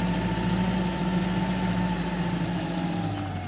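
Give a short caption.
Hyster H1.8FT LPG forklift reversing.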